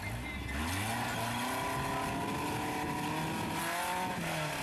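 Rock crawler's engine revving up under load as it climbs a steep rock ledge, holding high revs for a few seconds, then dropping back near the end.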